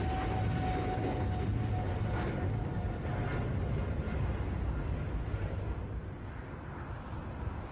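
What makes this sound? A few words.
jet airliner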